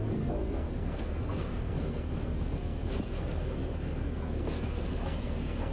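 Train running on rails: a steady low rumble with scattered clicks of the wheels over the rail joints.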